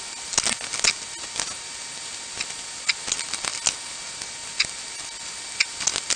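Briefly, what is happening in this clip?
Small, sharp clicks and taps at irregular intervals from hand-soldering pin headers onto small circuit boards: the soldering iron tip and solder wire touching the pads and the board shifting on the work mat. A faint steady high hum lies under them.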